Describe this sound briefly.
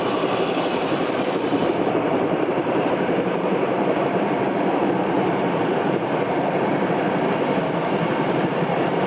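Automatic car wash running: water spraying and beating on the car's windscreen and body, heard from inside the car as a loud, steady rushing noise.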